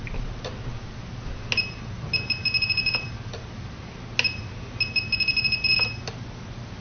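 RC transmitter beeping as its trim button is pressed and held, stepping the roll channel down toward centre. Two runs of rapid high beeps, about ten a second and each lasting about a second, come a few seconds apart, with single beeps and button clicks between them.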